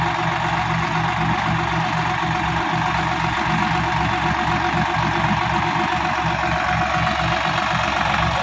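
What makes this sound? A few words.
tractor engine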